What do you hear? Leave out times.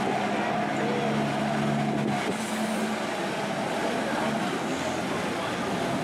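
Fireboat engines running as the boat pulls away and turns, a steady low drone over the rush of water from its wake.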